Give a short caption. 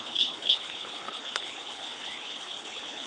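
A frog calling from the water's edge: a long series of sharp clicking notes that speeds up and slows down.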